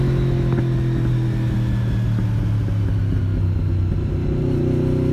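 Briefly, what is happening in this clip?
1993 Honda VFR750 (RC36) V4 engine heard onboard through its modified original muffler, pulling along a winding road. The note climbs and falls with the throttle, broken by a few sudden steps in pitch where gears change.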